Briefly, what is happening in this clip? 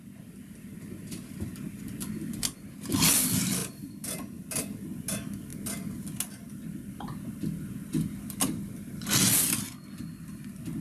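Single-bed knitting machine.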